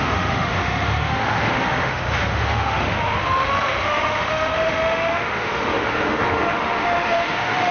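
Engine of a tracked rice-hauling carrier running steadily as it drives past loaded with sacks of rice, with a thin whine above the engine that drifts slowly up and down in pitch.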